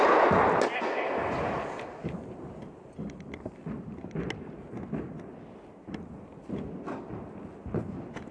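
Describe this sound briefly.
Tennis balls struck by racquets and bouncing, heard as sharp pops scattered throughout and echoing in an indoor tennis hall. Voices are in the background.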